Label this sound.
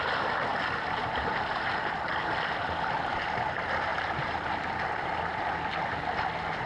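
swimmer splashing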